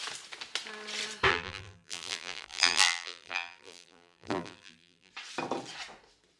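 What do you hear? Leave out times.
Plates and cutlery clinking and clattering on a table as it is being set.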